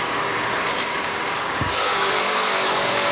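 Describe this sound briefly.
Shopsmith Mark V table saw with a dado blade, its motor running steadily.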